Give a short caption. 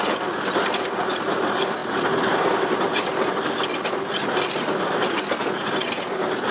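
Tractor towing a small square hay baler in operation: the engine running steadily under the baler's mechanical clatter.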